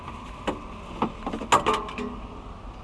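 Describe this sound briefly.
Hydraulic excavator's engine running steadily in the cab, with about ten scattered knocks and clicks close by.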